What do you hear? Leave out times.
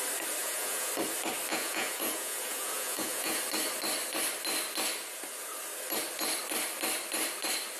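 Claw hammer striking an iron rod laid on a small metal block that serves as an anvil.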